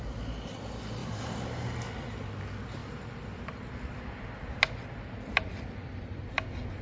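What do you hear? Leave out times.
Kitchen knife cutting potatoes on a wooden cutting board.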